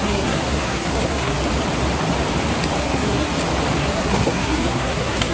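Fast-flowing stream or river water rushing steadily.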